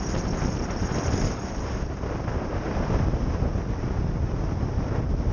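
Wind buffeting the microphone of a cyclist's action camera on a fast downhill descent: a loud, steady rushing noise, heaviest in the low end.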